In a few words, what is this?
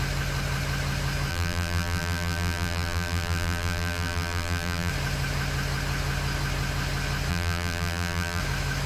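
diesel engine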